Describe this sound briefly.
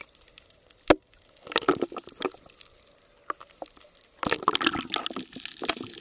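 Water sloshing and gushing close to the microphone.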